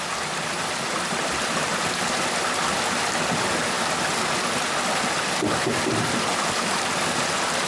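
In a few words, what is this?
running water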